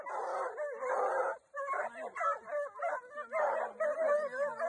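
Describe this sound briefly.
A pack of hunting dogs barking and howling together.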